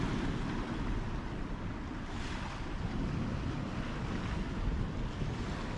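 Small waves washing on a sandy beach, with wind rumbling on the microphone; the wash swells twice. The sound cuts out completely for a moment near the end.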